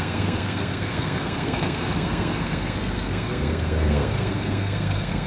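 Steady street traffic noise, vehicle engines running continuously, with a louder low engine rumble swelling about three and a half seconds in.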